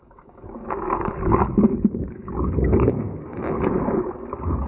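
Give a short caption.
Muffled underwater sound of river water rushing and gurgling around a camera held beneath the surface by a swimmer, swelling and fading in irregular surges as it moves through the water.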